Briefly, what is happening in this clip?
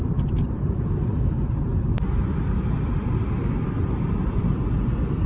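Car driving, a steady low road and engine rumble.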